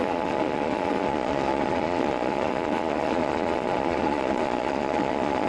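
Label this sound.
milling machine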